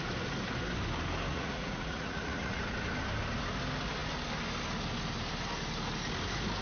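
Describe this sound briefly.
Diesel engines of loaded light trucks labouring as they crawl through deep mud, loud and steady throughout.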